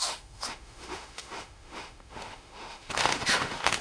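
Potato chips crunching as they are chewed, a few separate crunches, then about three seconds in a chip bag crinkles loudly and rapidly as it is handled.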